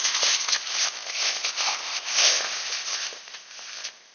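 Tissue paper and a paper packing slip in a shoebox crinkling and rustling as a hand pushes through them to pull out a sneaker. The crackling is dense and uneven and stops about four seconds in.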